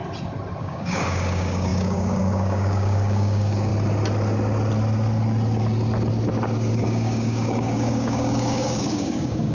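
Semi truck's diesel engine running at a steady speed under way, a loud low drone heard from inside the cab together with road and wind noise, which gets louder about a second in and then holds steady.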